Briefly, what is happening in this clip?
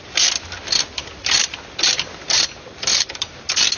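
Socket ratchet wrench clicking as it turns the bolts behind a rear hub and drum-brake backing plate.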